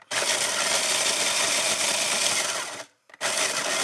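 Black & Decker Handy Chopper mini food processor running, its blade grinding tortilla chips into crumbs. It runs for nearly three seconds, stops briefly, then starts again.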